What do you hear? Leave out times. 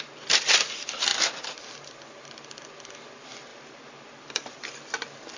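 A paper hardware-store bag rustling as it is handled and searched.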